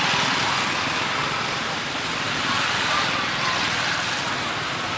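Steady outdoor ambient noise: an even rushing hiss with no distinct events standing out.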